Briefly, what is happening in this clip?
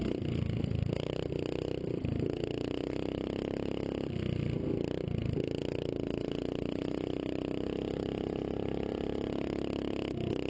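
Small dirt bike engine under race throttle, heard close from the rider's helmet, its pitch rising and falling again and again as the rider opens and closes the throttle, with wind rumble on the microphone.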